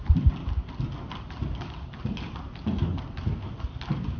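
Hoofbeats of a dressage horse moving over sand arena footing: a run of dull, muffled thuds, the loudest pair just under half a second in.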